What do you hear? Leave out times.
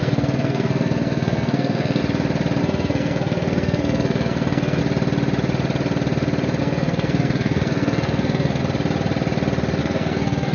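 A small engine running steadily at one even speed, without change.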